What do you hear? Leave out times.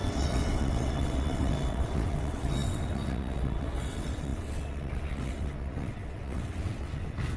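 Norfolk Southern freight train passing at close range.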